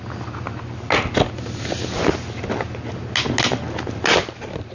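Plastic Blu-ray case being handled and opened: a series of about six sharp clicks and snaps, the loudest about a second in and again just past four seconds.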